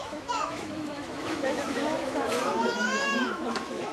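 Children's voices and chatter from onlookers, several at once, with one high-pitched child's call rising and falling about three seconds in.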